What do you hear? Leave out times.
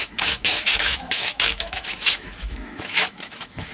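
Sanding sponge rubbed rapidly back and forth along the edge of a guitar fretboard, smoothing the newly installed fret ends.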